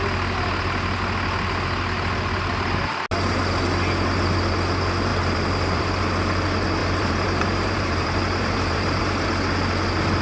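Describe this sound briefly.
Heavy construction equipment engine running steadily.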